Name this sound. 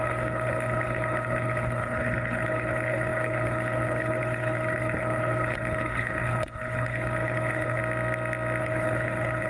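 aquarium pump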